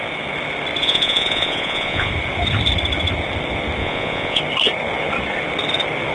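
Night insect chorus, a steady high chirring like crickets, with a soft low rumble a couple of seconds in and a few sharp clicks a little past the middle.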